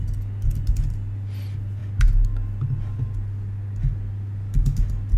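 Computer keyboard typing: irregular key clicks, one sharper click about two seconds in, over a steady low hum.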